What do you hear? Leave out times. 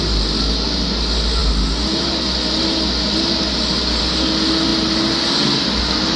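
Mitsubishi Fuso dump truck's diesel engine labouring up a steep climb as the truck approaches and passes close by, its note wavering up and down under load over a deep rumble. A steady high hiss runs behind it.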